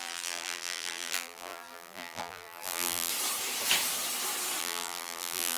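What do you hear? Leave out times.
Toothbrush scrubbing teeth.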